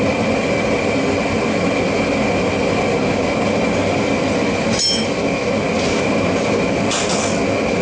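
Propane gas forge burner running with a steady roar and a thin steady whistle, and a few faint clicks over it.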